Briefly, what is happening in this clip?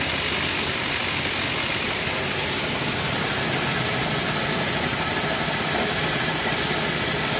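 Small petrol engine driving a dry coffee huller with a blower, running steadily under load as hulled green coffee beans pour out. It makes a constant drone with a steady high whine and a dense rushing noise.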